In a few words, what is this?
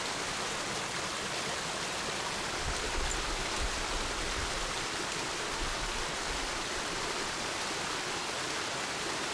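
stream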